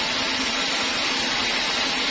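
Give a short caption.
Band sawmill running steadily: a continuous machine noise with a faint, steady high whine.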